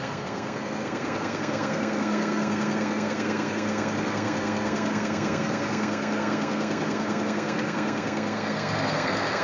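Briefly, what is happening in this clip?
Engine of a Lollini 500 mobile scrap metal baler shear running steadily.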